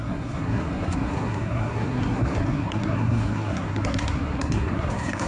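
Steady low background rumble, with a few faint clicks and rustles as a plastic toy remote control and its clear plastic packaging tray are handled.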